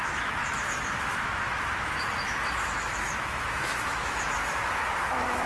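Small birds chirping in quick runs of three or four high notes over a steady outdoor hiss, with a short low call from a hen near the end.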